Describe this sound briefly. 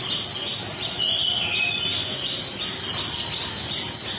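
Steady background ambience: a constant high-pitched whine and a fast, even pulsing.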